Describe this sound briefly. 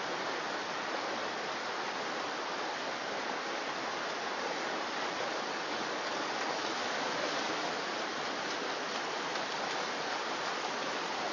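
River rapids rushing steadily as whitewater pours down a chute over flat sandstone slabs.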